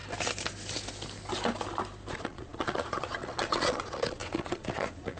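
Handling noises at a desk: a paper sheet rustling and crinkling, with several sharp clicks and knocks, the loudest about one and a half seconds in and again near the end.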